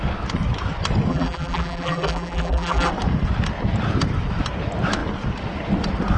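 Mountain bike riding along a dirt trail: wind buffets the microphone in a low rumble over the hiss of the tyres, with scattered clicks and rattles from the bike.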